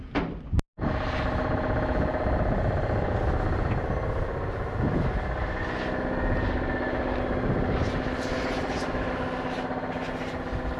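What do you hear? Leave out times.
Volvo truck's diesel engine idling steadily.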